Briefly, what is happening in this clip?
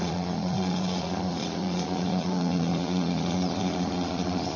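The 500 W spindle of a home-built CNC router runs steadily while milling a test circle and square into a sheet.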